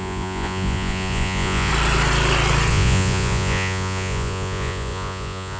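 Small motor scooter's engine passing by on a dirt road: it grows louder to a peak about two to two and a half seconds in, then fades as it moves away.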